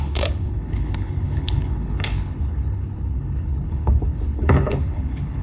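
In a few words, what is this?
sticky tape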